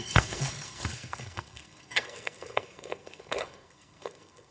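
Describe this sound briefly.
Metal putty knife scraping and ticking lightly as it smooths a bead of sealant along a threshold bar.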